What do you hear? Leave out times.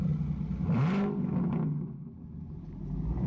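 2017 Camaro SS's 6.2-litre V8 running through a freshly installed MBRP Race cat-back exhaust.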